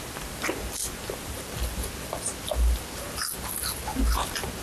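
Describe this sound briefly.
A person biting and chewing a flaky danish pastry.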